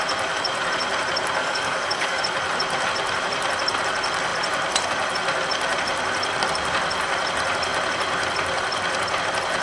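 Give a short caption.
Milling machine running steadily as its helical end mill cuts a cam lobe into a metal disc, with the dividing head geared to the table lead screw turning the work. The machine's geared drive gives a steady mechanical whir, with a few sharp ticks scattered through.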